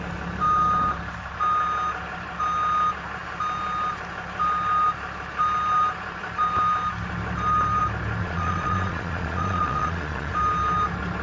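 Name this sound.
backup alarm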